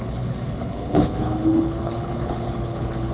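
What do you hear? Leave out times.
Steady low hum and hiss with a few soft clicks.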